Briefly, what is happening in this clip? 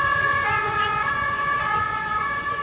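French police two-tone sirens, alternating steadily between a high and a low pitch, over city traffic.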